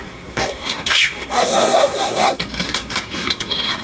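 A metal-edged flight case being opened by hand: a few clicks and knocks, then about a second of rubbing and scraping as the lid and its contents are handled, with lighter handling noise after that.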